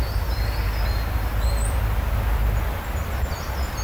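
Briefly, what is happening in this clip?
Small birds chirping, short high-pitched calls repeated over and over, above a steady low rumble.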